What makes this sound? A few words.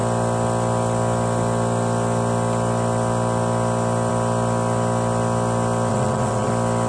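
electric motor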